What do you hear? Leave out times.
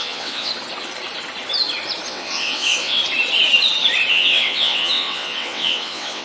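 Small birds chirping and twittering in bouts of quick high notes over a steady background hiss.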